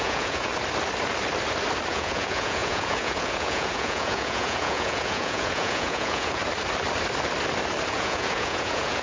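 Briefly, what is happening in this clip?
Heavy rain falling steadily: a loud, even hiss with no breaks.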